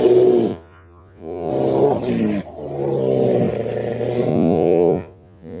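Brown bears roaring as they fight, a run of long, drawn-out roars with short breaks between them.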